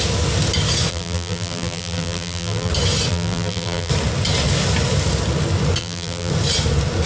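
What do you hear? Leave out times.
A metal spatula scraping and tossing fried rice around a wok, with many short, irregular scrapes and clinks over a steady sizzle from the frying.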